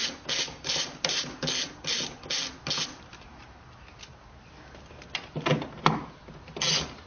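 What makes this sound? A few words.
ratchet wrench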